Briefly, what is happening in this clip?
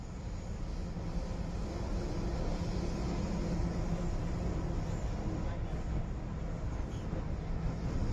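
MTR M-Train subway car running at a steady speed, heard from inside the carriage: a continuous, even rumble of wheels on rail and running gear.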